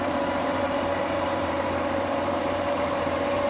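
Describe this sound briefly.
Massey Ferguson 235 tractor running steadily while driving an Agrimaster XB 150 flail mulcher through thick grass, growing gradually louder.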